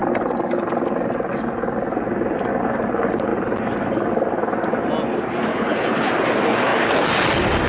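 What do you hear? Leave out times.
Recorded emergency alarm audio.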